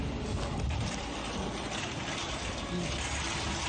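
Outdoor parking-lot noise: a steady low rumble of wind on the phone's microphone and traffic, with a short knock about a second in as the phone is handled.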